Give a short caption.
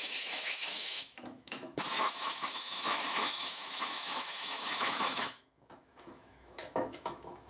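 Compressed-air blow gun hissing in two long blasts, blowing swarf off the lathe spindle nose and chuck tapers.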